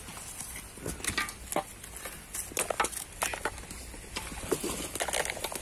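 Dry tamarind pods dropped by hand into a metal basin heaped with pods: irregular light clicks and rattles, one or two every second or so.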